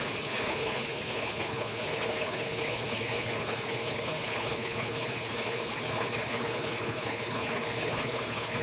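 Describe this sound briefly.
Sawmill machinery running steadily, an even mechanical hum with a constant whine.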